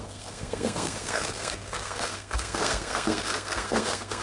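Cling film crinkling and rustling as it is wrapped by hand around a roll of dough, in faint, irregular crackles.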